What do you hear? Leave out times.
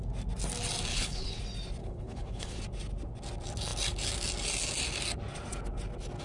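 Pink craft paper being torn by hand in a few short rips, with crackling and rustling as the paper is handled, over a steady low hum.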